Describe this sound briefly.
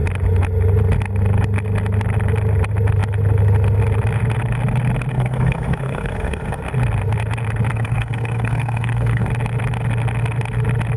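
Yamaha VMAX 1700's V4 engine running steadily under way, heard from the bike itself over steady wind and road noise.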